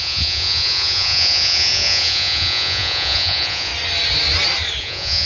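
Small toy quadcopter drone's motors and propellers whining high as it lifts off and climbs. The pitch wavers, drops briefly near the end and comes back up.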